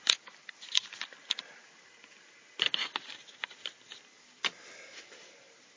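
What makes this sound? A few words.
clicks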